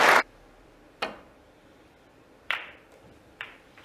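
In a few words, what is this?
snooker balls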